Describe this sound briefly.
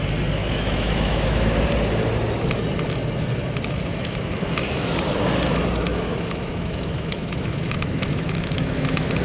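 Wind noise on a bicycle-mounted camera's microphone and tyre noise on tarmac as a road bike rides along, with frequent small rattles from road bumps.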